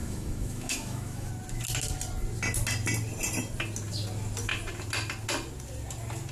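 Hand tools and metal fittings clinking while a motorcycle's rear mono-shock is bolted into place: a dozen or so sharp, irregular metallic clinks and taps over a faint steady low hum.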